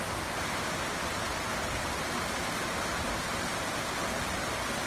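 A steady, even rushing noise with no change in level.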